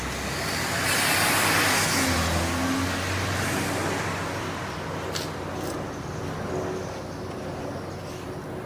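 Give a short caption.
A motor vehicle engine running steadily.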